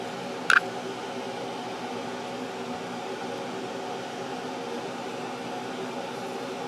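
Steady whirring hum of a room air-conditioning fan, with several steady tones running through it. One brief, sharp sound cuts in about half a second in.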